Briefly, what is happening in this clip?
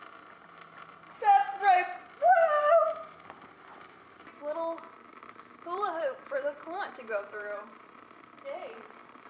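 A woman's short wordless vocal sounds, exclamations and laughs, in several bursts over a faint steady hum.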